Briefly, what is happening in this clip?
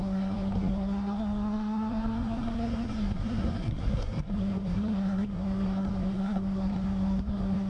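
Sport motorcycle engine running at a steady cruising speed, with wind noise.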